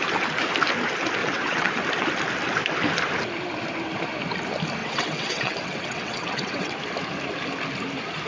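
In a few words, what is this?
river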